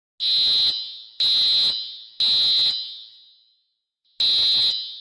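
Fire alarm horn sounding the temporal-three evacuation pattern: three high, loud beeps about a second apart, a pause, then the next set of beeps begins. Each beep echoes briefly after it cuts off, and the recording is so loud that it distorts.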